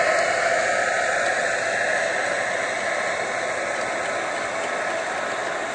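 G scale model freight train rolling along the garden railway track as its boxcars pass, a steady noise that slowly fades as the train moves off.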